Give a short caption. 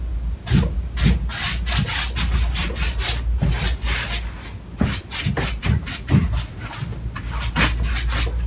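Wide bristle paintbrush scrubbing oil paint onto unstretched canvas in quick, irregular strokes.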